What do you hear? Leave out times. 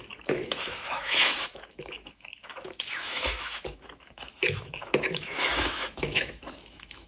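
Close-miked eating of spicy Korean instant noodles: wet chewing and mouth clicks throughout.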